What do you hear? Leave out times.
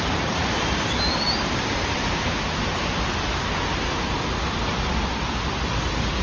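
Street traffic: a steady low rumble of passing cars.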